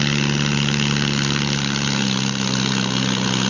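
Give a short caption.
Mahindra Arjun 555 tractor's diesel engine running under load as it pulls a fully loaded trolley over gravel.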